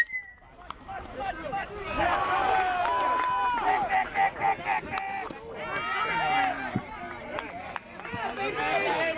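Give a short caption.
A metal baseball bat hitting the ball.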